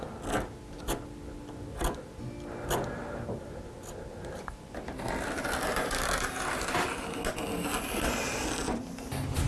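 Light clicks and taps of a tape measure and pencil being handled against a red oak board. About five seconds in, a denser scratching sets in as a pencil is drawn along the board's edge to mark a line.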